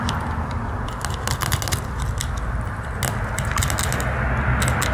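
Knife cutting through a trout's rib bones: faint, irregular small clicks and crackles.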